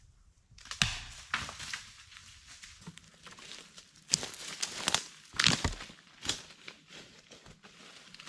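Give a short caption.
Dead branches and twigs crackling, snapping and rustling as they are pushed through and pulled by hand, with footsteps in leaf litter. The crackles come in irregular bunches.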